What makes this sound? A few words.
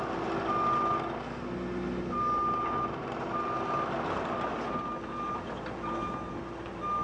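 mini excavator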